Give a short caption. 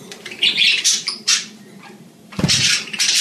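Budgerigars chirping and chattering in irregular bursts, with wings flapping as the birds flutter and clamber about the cage. A faint steady hum runs underneath.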